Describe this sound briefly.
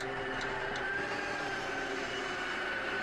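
HUINA radio-controlled toy excavator's small electric motors whining as the boom and bucket move.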